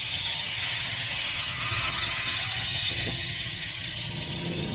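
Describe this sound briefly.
Toy train's small motor and gears whirring steadily as it runs around its plastic track.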